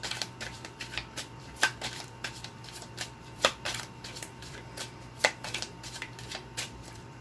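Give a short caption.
A deck of oracle cards being shuffled by hand.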